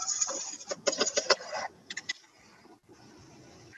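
Shredded plastic bottle caps rattling and scraping as they are fed into an injection moulding machine's hopper, for about the first two seconds, followed by a few sharp clicks.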